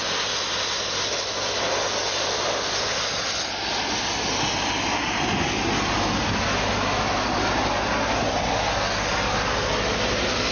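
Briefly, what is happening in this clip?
Sandblasting nozzle hissing steadily as abrasive blasts a concrete curb.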